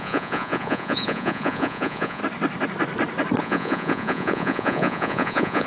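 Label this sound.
dog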